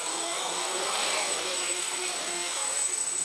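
Small quadcopter's four electric motors and propellers running, with their pitch rising and wavering about halfway through as the throttle is raised and the quad lifts off the grass. A thin steady high whine runs underneath.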